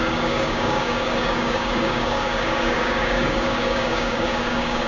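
Steady hum with hiss: room tone with no distinct event.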